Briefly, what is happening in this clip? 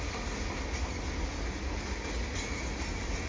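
Freight train cars rolling past on the rails: a steady rumble of wheels on track, heaviest in the low end, with a few faint sharp clicks here and there.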